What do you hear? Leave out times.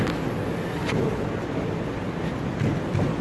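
Sharp wooden knocks as a plywood cabinet panel is worked down into its slots in the cabinet frame: about a dozen single knocks, some in quick runs of two or three.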